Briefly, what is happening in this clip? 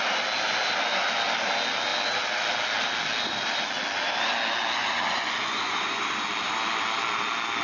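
Tarot T810 hexacopter's six 320 kV motors and 15-inch carbon propellers buzzing in flight over a steady high whine.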